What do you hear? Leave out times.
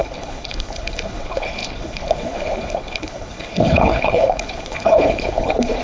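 Underwater sound picked up through a camera's waterproof housing.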